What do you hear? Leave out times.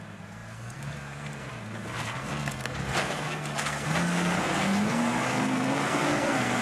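Ford Super Duty pickup's engine revving up under load as it drives off through mud.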